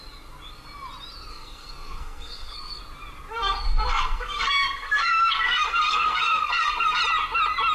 King St, Aldeburgh, Suffolk, UK - Gulls
At 2am the gulls take over, robbing waste bins and combing every inch for food scraps left by holidaymakers of the day.
I realised too late that my fur covered lavaliers might look like a tasty treat to a hungry gull but luckily they survived.
Watch out for the volume peaks if you are listening with headphones.
East of England, England, United Kingdom